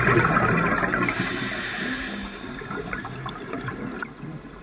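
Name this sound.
scuba bubbles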